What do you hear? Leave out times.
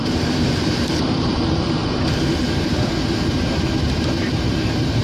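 Steady rumble inside a Boeing 737 cockpit as the airliner taxis on its jet engines, with a steady low hum running through it.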